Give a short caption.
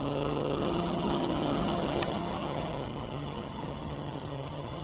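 Dirt bike engine running under way on a motocross track, heard from the bike being ridden.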